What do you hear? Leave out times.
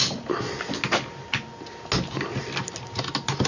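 Irregular light clicks and taps of small tools against the plastic housing and circuit board of a hand-dryer motor being opened up.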